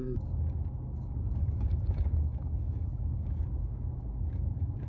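Cabin noise of a Ford Super Duty pickup truck on the move: a steady low rumble of engine and tyres on the road.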